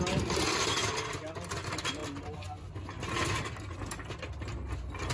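Steel floor jack being rolled and worked into place on rough asphalt, a continuous rattling metal clatter of close-packed clicks.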